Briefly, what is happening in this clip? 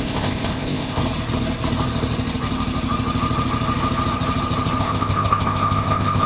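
Volvo VNL semi truck's diesel engine idling loud and steady just after a cold start.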